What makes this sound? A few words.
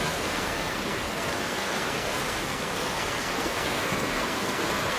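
waves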